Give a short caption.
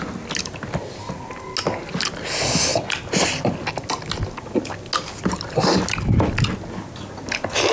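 Close-up eating sounds of people biting into and chewing chicken pieces, a dense run of many short sharp mouth clicks and smacks.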